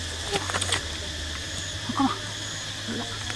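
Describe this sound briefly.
Insects shrilling in a steady, high, even buzz.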